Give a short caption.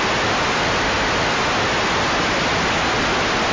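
Loud, steady static hiss like white noise, even and unbroken throughout, brightest in the upper-middle range.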